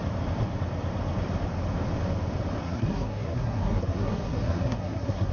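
Semi truck's diesel engine and tyre noise inside the cab while driving on a snow-covered road: a steady low drone.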